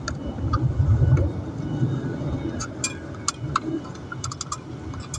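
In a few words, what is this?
ladder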